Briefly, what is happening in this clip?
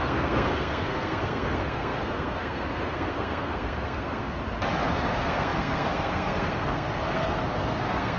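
Steady rushing roar of a flooded mountain river, with deep rumble under the rush.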